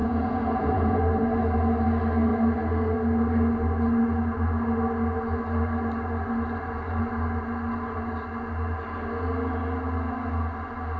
Athen, Piräus, Stadio - pedestrian bridge
metal pedestrian bridge from tram to metro station, steps
(Sony PCM D50, DIY contact mics)
Pireas, Greece, 8 April, 19:50